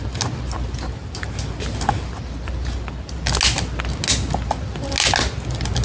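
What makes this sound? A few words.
monkey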